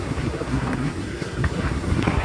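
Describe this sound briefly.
A 50cc moped engine running at a steady cruise, heard as a constant hum under the rush of riding wind and road noise on the microphone.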